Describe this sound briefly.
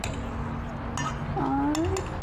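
A metal utensil clinking and tapping against a metal mixing bowl while food is mixed.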